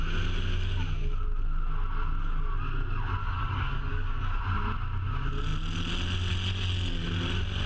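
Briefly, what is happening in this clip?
Turbocharged single-cam Nissan 240SX (S13) drift car sliding.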